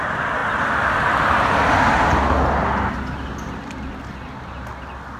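Passing road traffic: a hiss that swells for about three seconds and cuts off suddenly, leaving a faint low rumble that fades away.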